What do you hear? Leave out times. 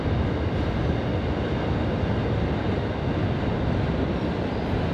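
Container freight wagons of a long freight train rolling steadily past on broad-gauge track, their wheels making a continuous rolling noise on the rails.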